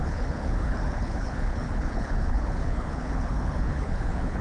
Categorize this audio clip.
Soundscapes > Nature